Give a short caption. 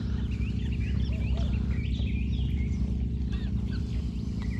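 Farm fowl calling, with many short, high chirping calls scattered throughout, over a steady low hum.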